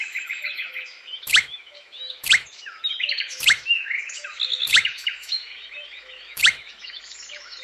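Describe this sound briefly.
Farmyard sounds: chickens clucking and small birds chirping throughout.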